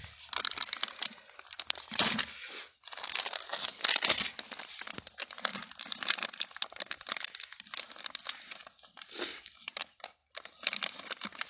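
Plastic fertilizer packet crinkling and crackling as hands twist and pull at its corner to tear it open without a tool.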